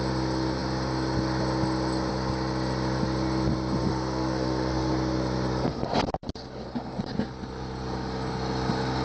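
Honda 8 hp four-stroke outboard kicker motor running steadily under way, pushing the boat. The drone briefly cuts out with a few clicks about six and a half seconds in.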